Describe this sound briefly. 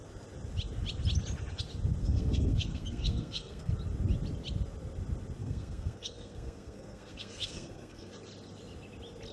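Small birds chirping in short, high calls throughout.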